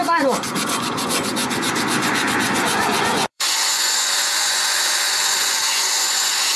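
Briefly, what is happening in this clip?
Sandpaper rubbed by hand over a carved wooden slingshot fork.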